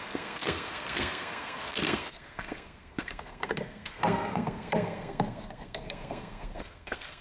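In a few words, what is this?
screwdriver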